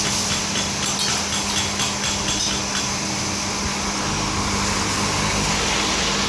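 Steady street-side ambience with an electric fan's hum under it, and faint clicks and clatter in the first few seconds. A low rumble of traffic or wind swells from about halfway through.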